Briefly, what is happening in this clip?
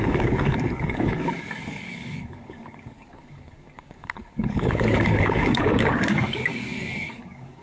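Scuba diver breathing through a regulator underwater.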